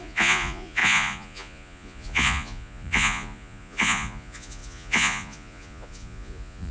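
Plastic toy dump truck and its cage-like bed being handled: about six sharp plastic clacks, roughly one a second, with faint rattling between.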